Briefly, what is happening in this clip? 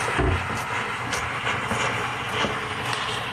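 H2O Mop X5 steam mop hissing steadily as it puts out steam onto the floor tile, now heated up.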